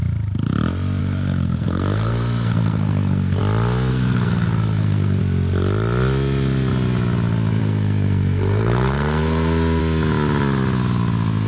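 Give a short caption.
Yamaha YBR 125's single-cylinder four-stroke engine through an Akrapovič exhaust with the dB-killer removed. First it comes closer, growing steadily louder as the engine pitch rises and falls.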